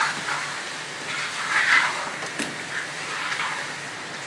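Chicken and spice masala sizzling as it fries in a pot, with a spoon stirring through it in several swishes and one sharp click a little past halfway.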